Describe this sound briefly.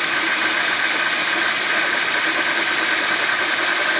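Desktop FDM 3D printer running mid-print.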